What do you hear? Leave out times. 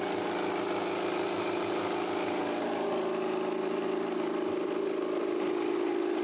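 Small rice husker machine running with paddy in its hopper.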